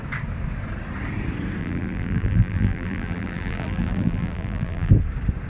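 A Volvo car-transporter truck drives past on the street, its road and engine noise swelling and fading over a few seconds, while wind rumbles on the phone's microphone.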